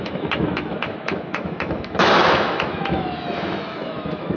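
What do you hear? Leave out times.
New Year's Eve fireworks and firecrackers: dull distant thuds.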